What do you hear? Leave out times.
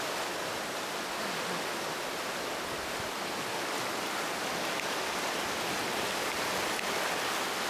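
River rapids rushing steadily, a dense unbroken roar of whitewater heard from a boat running through it.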